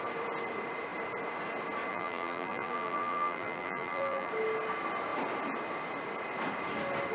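Elevated subway train running along a steel viaduct: a steady noise of wheels on the rails, with a couple of short squeals of the wheels in the middle and near the end.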